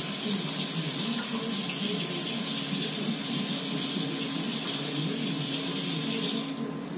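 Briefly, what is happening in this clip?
Bathroom sink faucet running into the basin and splashing as a shower head is rinsed clean of pipe dope.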